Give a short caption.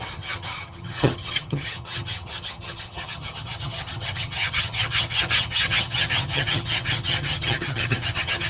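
A small foam ink pad rubbed rapidly back and forth over a cardstock panel textured with dried crackle paste, giving a steady scratchy rubbing.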